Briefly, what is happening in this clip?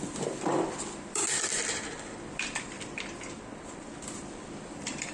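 Irregular clinks and taps on a stainless steel bowl as chopped onion is dropped and pushed into it with the hand.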